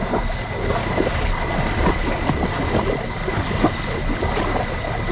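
Night-time swamp frog chorus: many frogs croaking and clicking, over a steady high-pitched call and higher calls that come and go.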